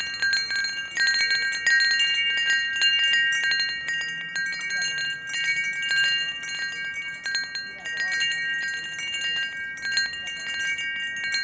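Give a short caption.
Wind chimes ringing.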